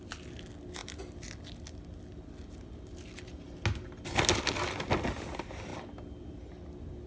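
Plastic bag crinkling and rustling in the hand: faint scattered crackles, then a louder rustle lasting about a second and a half, about four seconds in.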